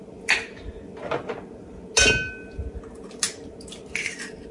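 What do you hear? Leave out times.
Eggs being cracked one after another on the rim of a mixing bowl.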